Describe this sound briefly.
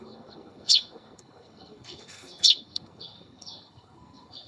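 Eurasian tree sparrows chirping.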